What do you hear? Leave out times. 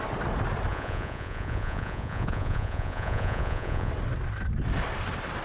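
Wind buffeting the microphone of a body-mounted action camera as a skier descends, over a steady rushing hiss of skis sliding on snow.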